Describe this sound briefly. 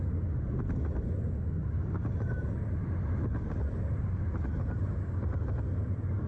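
A 15-inch gauge Romney, Hythe and Dymchurch Railway train running past on the track, its carriages rolling by with a steady, heavy rumble.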